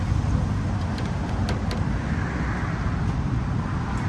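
Steady road traffic noise with a low rumble, and a few light clinks of a spoon against a bowl about a second or two in.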